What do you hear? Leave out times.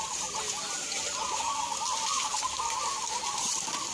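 Many caged zebra doves (perkutut) cooing at once: an overlapping chorus of short, repeated coos that runs on without a break.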